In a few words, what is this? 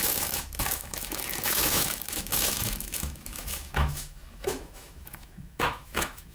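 plastic bag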